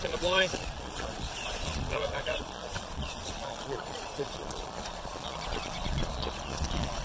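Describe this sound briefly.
A Dutch Shepherd vocalizing while gripping and tugging on a bite sleeve in protection training, with scuffling and thuds of dog and helper moving on grass.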